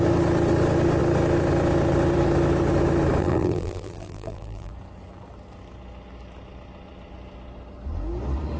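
Hydraulic olive-tree shaker head on a telehandler boom shaking a tree trunk: a loud steady hum over a rattling of branches, which stops about three and a half seconds in. The telehandler's diesel engine then idles quietly and rises again near the end as the shaker starts up.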